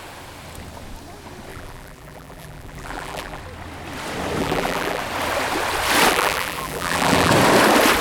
Trégastel, Bretagne, France. - quiet waves [Grève blanche]
Tregastel, Grève blanche.Ambiance très calme sur la plage, quelques voix et mouettes.Petites vagues.
Tregastel, Grève blanche.Very quiet ambiance on the beach.Soft waves.Somes voices and seagulls
5 August 2011, 11:50